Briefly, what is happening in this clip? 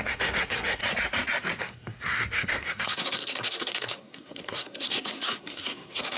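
Sandpaper rubbed by hand over a sheet of paper, a rasping scratch in quick back-and-forth strokes with a few short pauses, the paper being worn away into dust.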